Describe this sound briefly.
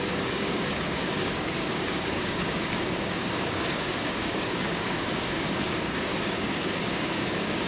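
Waterfall.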